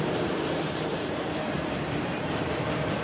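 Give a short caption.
Freight cars rolling past on steel wheels, a steady loud rumble and rattle of wheels on rail with faint, steady wheel-squeal tones.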